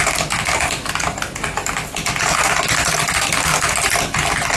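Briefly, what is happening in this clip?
Fast continuous typing on an SGI Granite keyboard fitted with linearized orange Alps switches and thick PBT keycaps: a dense run of key clacks. A few scattered keystrokes come first, and three short pauses break the run.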